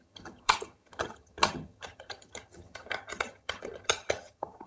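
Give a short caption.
Irregular clicks, taps and rustling of a battery pack and its plastic wire connector being handled and fitted into the battery compartment of a TDK A73 boombox.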